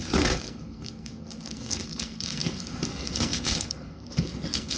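A box cutter slicing through plastic stretch wrap and cardboard, in irregular crinkling, tearing bursts. Under it runs a faint steady low hum from a basement sump pump.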